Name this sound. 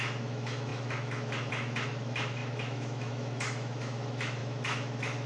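clicks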